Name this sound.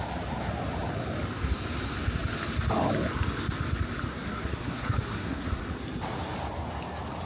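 car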